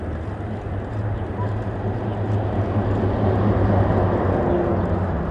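A motor vehicle passing close by: a low hum and tyre noise that swell to a peak about three to four seconds in, then fade.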